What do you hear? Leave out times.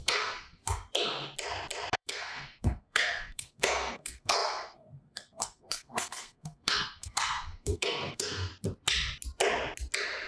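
Small magnetic balls clicking and snapping together as strips of them are pressed onto a magnet-ball block: many sharp clicks in quick, irregular succession.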